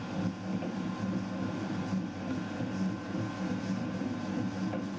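Commercial planetary mixer running steadily, kneading pasta dough in its steel bowl: an even motor hum with the churn of the dough.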